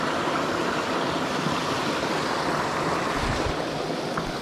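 Small mountain stream rushing and splashing over rocks and a little cascade, a steady running-water sound. A brief low thump about three and a half seconds in.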